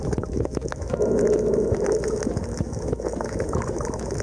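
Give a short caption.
Muffled underwater water noise recorded with the camera submerged, full of bubbling and fine crackling clicks.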